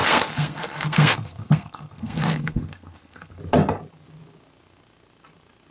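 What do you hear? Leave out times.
Clear plastic hamster ball rolling and bumping across a bathtub floor: a run of irregular rumbling scrapes and knocks.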